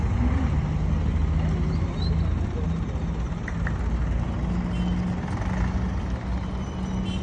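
Street traffic with a bus engine running slowly close by, a steady low drone.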